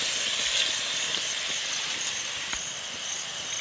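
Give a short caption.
Boiling water and oil in a clay pot hissing and sizzling as a whole chicken is lowered in.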